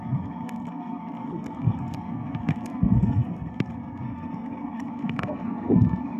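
Muffled underwater sound picked up by a submerged camera: an uneven low rumble of moving water with scattered sharp clicks over a steady hum. A couple of falling tones come about two-thirds of the way through.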